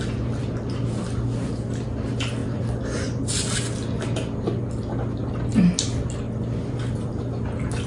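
Wet, squishy eating sounds of seafood boil being chewed and handled: scattered small smacks and clicks, with a short low vocal sound about five and a half seconds in.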